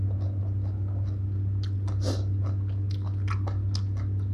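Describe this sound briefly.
Close-up chewing of spicy green papaya salad (som tam) with rice noodles.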